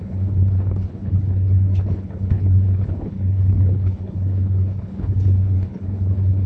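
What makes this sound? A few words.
boat engine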